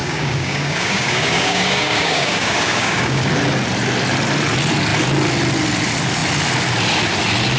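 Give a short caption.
Several demolition derby trucks' engines revving hard at once, their pitch rising and falling again and again over a dense, loud background of engine and arena noise as the trucks push and ram each other.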